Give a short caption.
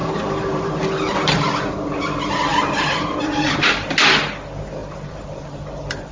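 Stair lift motor humming steadily as it carries the bulldog up the stairs.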